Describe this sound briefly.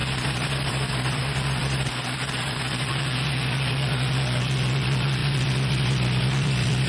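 Steam train running at speed: a steady mechanical rush with a constant low hum.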